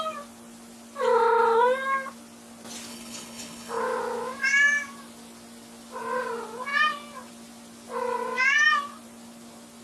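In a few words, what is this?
cat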